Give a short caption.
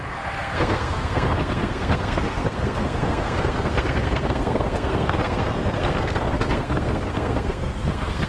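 Wind buffeting the microphone over the low running of a Daelim Daystar motorcycle's engine while riding.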